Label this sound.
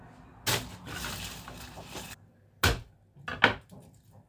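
knife chopping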